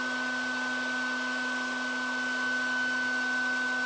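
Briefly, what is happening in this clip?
Bee vacuum running steadily as its hose sucks honeybees off exposed comb: a constant motor hum with a steady high whine over it.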